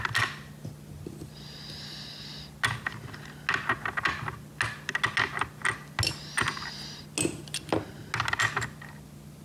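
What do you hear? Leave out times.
Hard plastic puzzle pieces clicking and tapping against a plastic pegboard as they are picked up, tried and set down, in irregular bursts of sharp clicks. Now and then there is a brief paper rustle from the booklet, and a few short squeaky plastic sounds.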